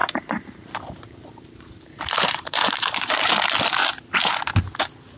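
Crackly handling noise from a phone being rigged up, its microphone rubbing and knocking against cloth. Scattered clicks come first, then a dense scraping crackle about two seconds in that lasts nearly two seconds, then a few more clicks.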